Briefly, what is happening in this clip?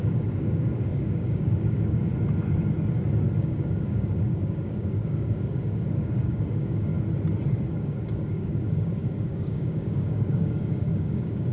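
Jet airliner engines and airflow heard inside the cabin.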